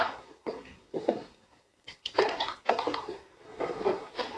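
Plastic toy trucks pushed through shallow water in a ceramic sink basin: water sloshing and plastic scraping against the basin in short, uneven bursts.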